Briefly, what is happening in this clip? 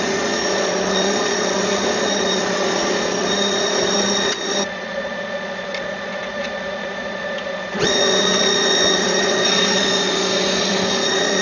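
Table saw motor running steadily with a constant hum.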